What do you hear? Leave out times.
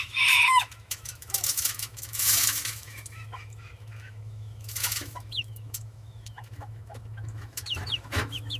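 Young chickens peeping and clucking, in quick runs of short rising chirps with some lower calls.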